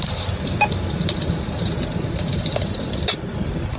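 Road and engine noise inside a moving car's cabin, a steady low rumble, with a brief beep just under a second in and a few light clicks.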